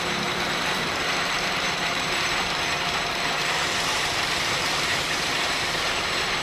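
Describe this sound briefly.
Flying-swing amusement ride machinery running with a steady mechanical rattle and whir.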